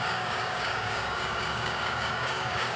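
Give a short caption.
Craft heat gun running steadily, its fan whining over the rush of hot air as it is played over the chair to melt down leftover glue strands.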